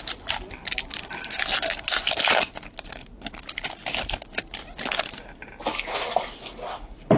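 Trading card pack wrapper being torn open and crinkled, with cards rustling as they are handled; densest about half a second in, then scattered rustles. One brief louder low sound near the end.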